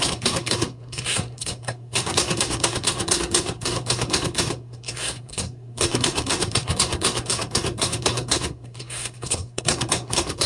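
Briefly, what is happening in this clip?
1962 Royal Heritage III manual typewriter being typed on: rapid clacking keystrokes in four runs, with short pauses between them.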